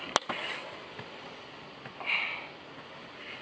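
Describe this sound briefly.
Stunt scooter on concrete: a few sharp clacks and knocks of the deck and wheels striking a ledge and the ground.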